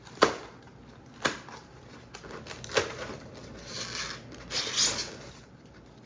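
Packaging being pulled apart to free plant-pot drip trays: three sharp snaps over the first three seconds, then two spells of rustling about four and five seconds in.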